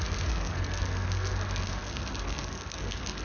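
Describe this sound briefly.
Rain from a small, localized shower falling on a wet asphalt street.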